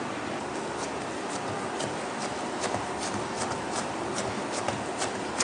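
Fingertips pressing and patting risen bread dough flat on a silicone baking mat: a faint, irregular run of light taps and clicks, several a second, over a steady hiss.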